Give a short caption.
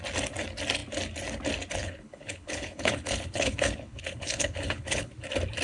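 Lemon halves twisted hard on a plastic hand reamer juicer: a rapid, rhythmic scraping of rind and pulp against the ridged cone, with wet squelching as the juice comes out.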